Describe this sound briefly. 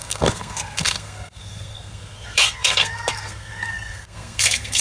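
A few sharp knocks as a metal wok is handled on a gas burner.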